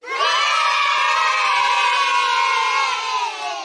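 A crowd of children cheering and shouting together, many voices at once. It starts just after the beginning, holds steady, then fades away near the end.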